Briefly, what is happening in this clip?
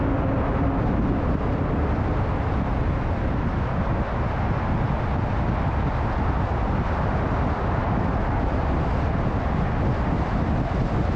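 Steady road noise from a car driving along an underground concrete roadway: a low rumble of tyres and wind.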